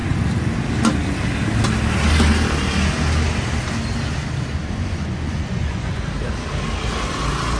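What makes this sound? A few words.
traffic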